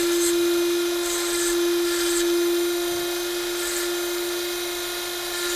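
Rotary carving tool spinning a fine burr, a steady whine, with short scratchy bursts each time the burr cuts a small line into antler.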